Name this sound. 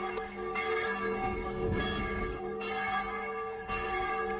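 church bell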